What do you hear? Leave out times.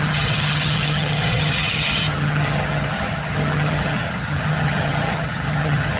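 Kubota RT120 single-cylinder diesel engine of a tracked rice carrier running steadily at a constant speed.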